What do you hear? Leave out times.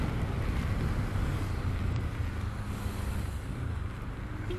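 Riding a Honda CB300 motorcycle in traffic on a rain-wet road: steady wind rush and rumble on the microphone, with road and tyre noise on the wet asphalt and passing traffic.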